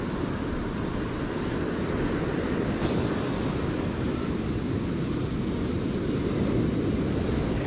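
Steady wind rumble on the microphone mixed with the hiss of surf washing up the beach.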